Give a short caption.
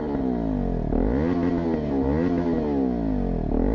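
KTM Duke 250 BS6's single-cylinder engine revved repeatedly through an SC Project aftermarket silencer on a cut-in bend pipe (not a full system), its pitch rising and falling in several throttle blips.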